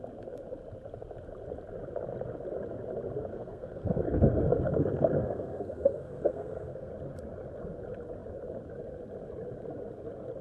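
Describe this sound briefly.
Scuba divers' exhaled air bubbling from their regulators, heard on an underwater camera.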